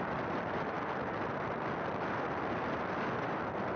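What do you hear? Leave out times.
Wind rushing over the microphone of a rider on a moving Suzuki Smash 115 motorcycle, with road noise: a loud, steady roar and no distinct engine note.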